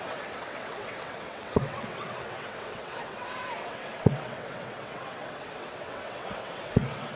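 Three steel-tip darts thudding one after another into a Unicorn Eclipse Pro bristle dartboard, about two and a half seconds apart, over a steady murmur in the hall.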